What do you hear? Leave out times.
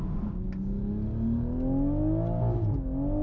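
Toyota GR Supra 3.0's turbocharged inline-six through an HKS Hi-Power exhaust, accelerating up through the gears.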